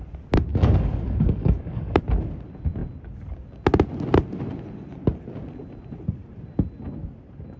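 Fireworks display: an irregular run of sharp shell bangs and crackles, each with an echoing tail. Clusters of louder bangs come about half a second in, around three and a half seconds in, and again near the end.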